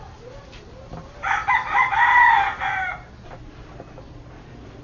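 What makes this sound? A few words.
rooster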